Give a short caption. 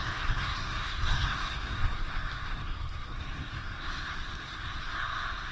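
Snowboard sliding and carving down groomed snow: a steady scraping hiss from the board on the snow, with a low rumble beneath.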